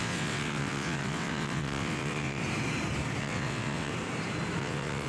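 Steady road traffic noise, a continuous even rush with no single vehicle standing out.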